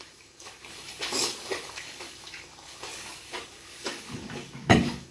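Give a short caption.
Metal fork and spoon clinking and scraping against a ceramic plate during a meal: a scatter of short sharp clinks.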